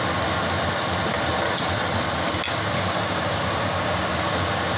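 Steady background hum and hiss, like a fan or air conditioner running, with a few light ticks, one about one and a half seconds in and another about halfway through.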